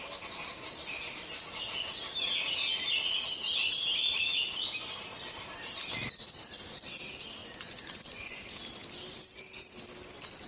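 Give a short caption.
High-pitched bird chirps in quick runs, stronger in several stretches, over a steady high insect buzz.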